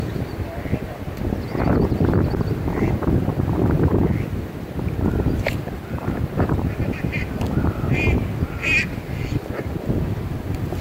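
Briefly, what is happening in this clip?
Gusty wind buffeting the microphone, rising and falling in bursts, with a few short calls heard over it.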